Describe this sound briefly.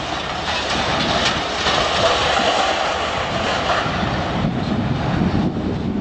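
Distant Liebherr scrap handlers working a ship: a dense, steady industrial din of machine engines and scrap metal.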